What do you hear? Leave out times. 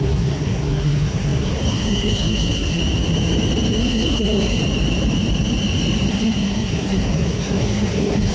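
A two-unit South Western Railway Class 450 Desiro third-rail electric multiple unit running past close by, with a steady rumble of wheels on rail.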